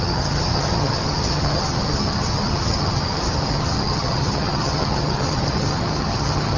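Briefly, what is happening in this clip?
Night chorus of crickets and other insects: a steady high trill with a fast, evenly pulsing note running through it, over a low steady hum.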